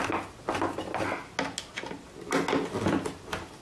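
Hand screwdriver turning wood screws into a plywood bracket: irregular small clicks and short scrapes of the driver and screws, with some handling of the wooden parts.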